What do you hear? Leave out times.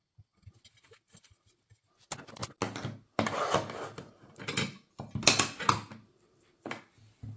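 Hands handling small craft supplies on a desk.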